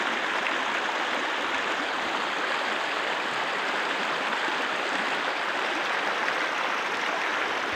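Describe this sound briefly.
Shallow, fast river running over a stony bed.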